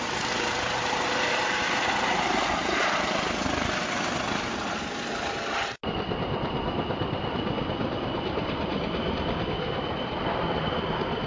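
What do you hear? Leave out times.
Helicopter running steadily: the rotor's rapid chop under a steady high tone.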